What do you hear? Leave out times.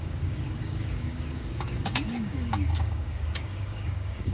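Steady low rumble.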